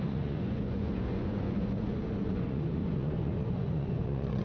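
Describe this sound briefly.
Single-cylinder four-stroke pit bike engines revving up and down, the pitch dropping into each corner and climbing again on the throttle out of it.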